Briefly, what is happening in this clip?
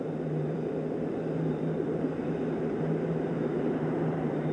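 Light rail car arriving in an underground station: a steady, loud rumble of wheels and running gear echoing in the tunnel.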